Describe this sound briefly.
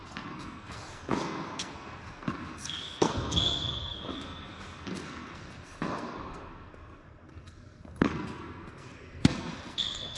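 Tennis rally on an indoor hard court.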